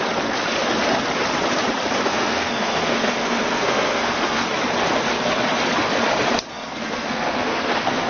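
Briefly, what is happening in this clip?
Stream rushing over rocks and small waterfalls, a steady splashing rush of water.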